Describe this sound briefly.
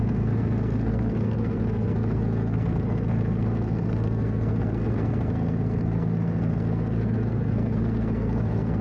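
Engine running steadily with a low, even hum.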